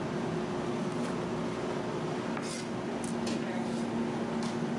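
Steady hum and hiss of kitchen machinery such as ventilation or refrigeration, with a few light clicks and knocks from about halfway on.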